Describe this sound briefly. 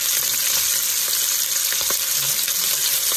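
Sliced chicken apple sausage sizzling in hot oil in a nonstick pan, a steady frying hiss, with a wooden spoon stirring the pieces at times.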